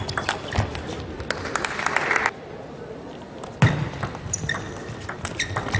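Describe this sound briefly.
Table tennis doubles rallies: the ball clicking off paddles and table in quick runs of sharp ticks.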